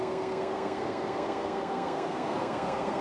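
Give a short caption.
Heavy diesel dump truck engines running, a steady low drone.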